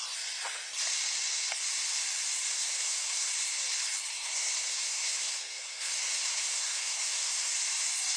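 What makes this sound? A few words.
soldering torch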